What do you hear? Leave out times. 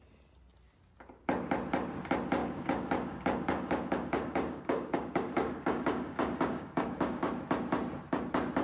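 Rapid light hammer taps on a knockdown tool held against a pickup truck's bed-side sheet metal: paintless dent repair, tapping down high spots in the panel.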